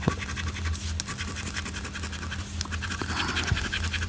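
A coin scratching the coating off a paper scratchcard in rapid, faint strokes, with a few sharper ticks, over a low steady hum.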